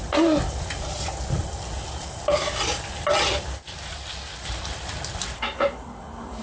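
Sliced peppers and onions sizzling faintly in a frying pan while a wooden spoon stirs them, with two sharp knocks against the pan about halfway through. It goes quieter after an abrupt break, with a single click later on.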